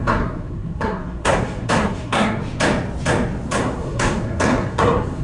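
Hammer blows at a steady pace of about two a second, a dozen sharp strikes with one short pause about half a second in, each ringing briefly as it fades.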